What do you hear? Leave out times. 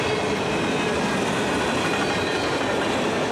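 Empty covered hopper cars of a freight train rolling past: a loud, steady rumble and clatter of steel wheels on rail.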